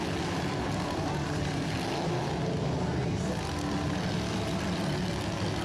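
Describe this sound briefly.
Several demolition derby cars' engines running hard at once, a loud, steady engine din as the cars shove against each other.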